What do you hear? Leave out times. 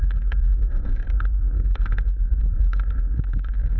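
Mountain bike rolling along a rough dirt track: a loud, steady rumble of wind and vibration with frequent small rattles and knocks from the bike over the bumps.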